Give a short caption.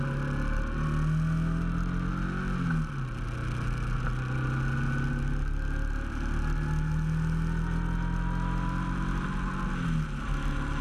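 Honda NT700V Deauville's V-twin engine pulling under acceleration.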